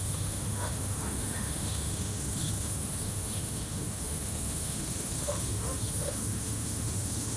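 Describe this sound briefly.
Insects chirring in a field.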